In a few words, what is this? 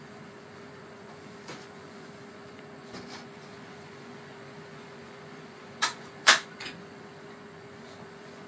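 incubator door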